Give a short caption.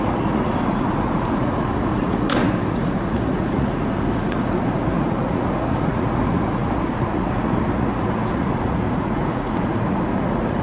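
Steady outdoor urban traffic noise.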